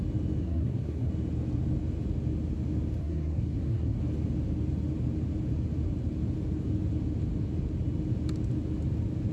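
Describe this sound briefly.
Steady roar inside a jet airliner's cabin in flight, engine and airflow noise heard from a window seat beside the engine, with a steady low hum running through it.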